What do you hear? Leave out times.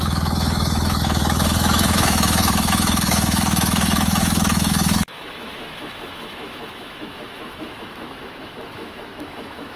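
Drilling rig's engine running steadily and loudly.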